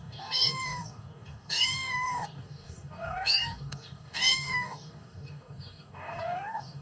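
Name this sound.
kitten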